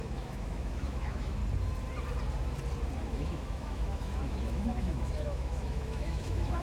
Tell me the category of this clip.
Soundscapes > Urban